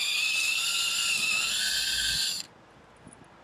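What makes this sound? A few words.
drill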